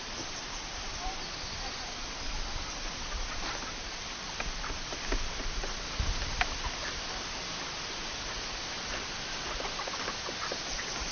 Backyard animals next to a mountain cabin aside a river